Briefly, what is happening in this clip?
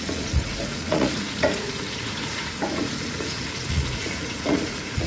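Garlic, onion and ginger sizzling in oil in a nonstick pan while a wooden spatula stirs them.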